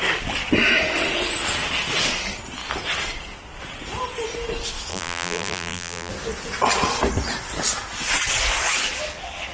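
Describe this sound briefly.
Saddleback pigs grunting: a run of short, irregular grunts, with faint voices in the background.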